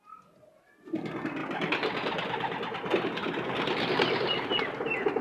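A flock of racing pigeons cooing together in a dense, continuous chorus that starts abruptly about a second in and fades near the end, with a few short high chirps in the middle.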